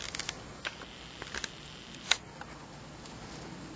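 Dry leaf litter crackling and rustling under a gray squirrel as it moves and scrabbles about: a run of short, crisp crackles with a few louder snaps, the loudest a little over two seconds in.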